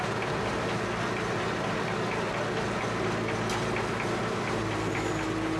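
Case 770 EX backhoe loader's diesel engine running steadily with a fast clatter. Its note changes about five seconds in as the backhoe arm is worked, and two sharp clicks stand out.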